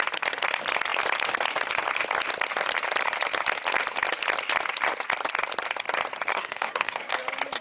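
A crowd applauding, many hands clapping in a dense, steady patter that thins out near the end.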